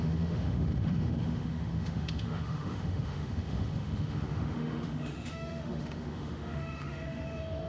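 A motor-vehicle engine running with a low, steady rumble that swells just after the start and slowly eases. A faint high tone comes in twice in the second half.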